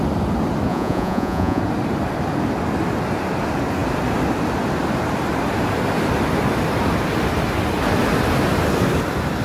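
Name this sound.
ocean surf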